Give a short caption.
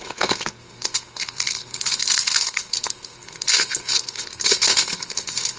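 Foil wrapper of a 2012 Bowman Platinum baseball card pack being torn open and crinkled by hand: scattered crackles and rustles.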